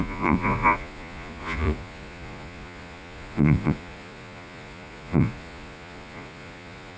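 A short rattle of light clicks, then two separate knocks on a canoe's hull, about two seconds apart.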